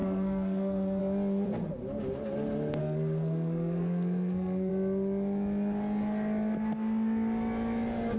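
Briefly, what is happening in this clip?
Ferrari F430 Challenge's V8 engine running hard on a track lap, heard from inside the cockpit. The note climbs in pitch under acceleration, drops sharply at gear changes, and sinks away under braking.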